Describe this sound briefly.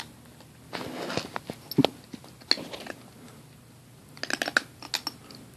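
Cat eating dry kibble from a plastic bowl: irregular sharp crunches as it chews.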